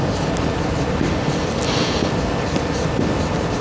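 Marker pen writing on a whiteboard: faint scratchy strokes, with a few light clicks.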